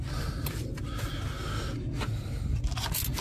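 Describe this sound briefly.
Hand tools clicking and tapping on metal as the auxiliary water pump's bolts are tightened.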